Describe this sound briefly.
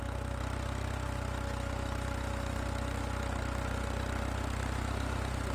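Vintage tractor engines running steadily under load while pulling trailed ploughs through the soil.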